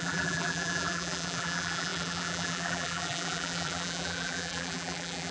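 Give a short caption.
Turbofan jet engines of a US Air Force C-17 transport running at close range: a loud, steady roar with a high whine held over it.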